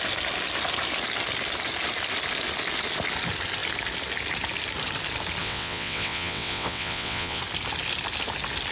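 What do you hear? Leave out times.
Food sizzling as it fries in hot oil, a dense steady hiss whose level jumps several times.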